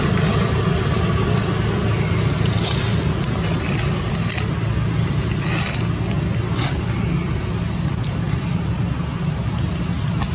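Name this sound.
background rumble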